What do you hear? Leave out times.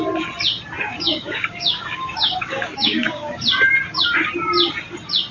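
Birds calling.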